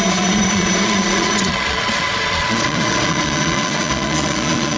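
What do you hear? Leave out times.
Afinia H400 3D printer's stepper motors whining as the build platform moves through its initialization routine.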